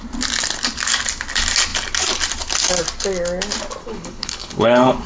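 Foil trading-card pack wrappers crinkling and tearing as packs are opened and cards handled, with a short low voice about halfway through and a brief vocal sound near the end.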